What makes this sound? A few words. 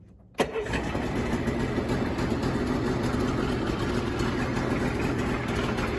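snowmobile engine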